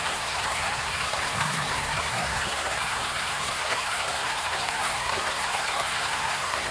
Highland Water, Minstead, UK - 028 Highland Water